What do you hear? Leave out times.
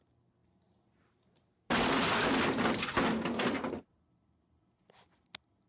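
Scattered small clicks and taps of plastic toy trains being handled on a plastic track.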